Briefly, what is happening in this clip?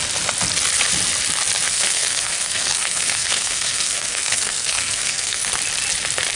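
Small chelwa fish sizzling steadily in hot mustard oil in an iron kadhai while a metal spatula turns them over, scraping and clicking against the pan.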